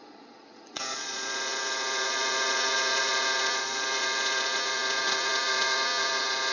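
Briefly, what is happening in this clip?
AC TIG welding arc set to 120 Hz and 73% negative balance, buzzing steadily with an even hum while stainless steel is fused to aluminum with 308L stainless filler.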